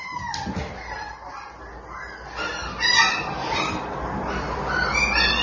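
Young puppies whining and yipping in short, high-pitched cries that rise and fall in pitch, coming again and again, the loudest a little after two and a half seconds in.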